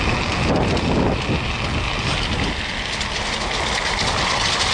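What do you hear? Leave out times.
Fantic e-mountain bike rattling and clattering over a cobbled path, with wind rushing over the action-camera microphone.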